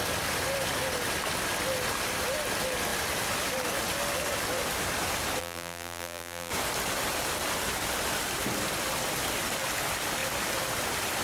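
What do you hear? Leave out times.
A steady, even hiss with no clear events.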